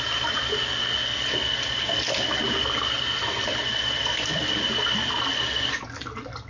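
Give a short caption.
Tap water running into a sink with a thin steady whistle while a lathered face is rinsed between shaving passes.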